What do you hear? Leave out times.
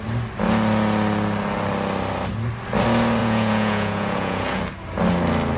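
Straight-piped Cummins diesel truck engine running under way, heard from inside the cab. Its pitch steps and rises as it pulls and eases off, with frequent sharp knocks throughout.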